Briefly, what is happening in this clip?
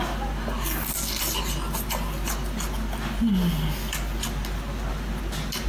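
Close-miked eating sounds: a person chewing and biting food.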